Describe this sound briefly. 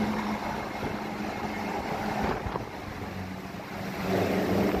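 Search-and-rescue helicopter hovering.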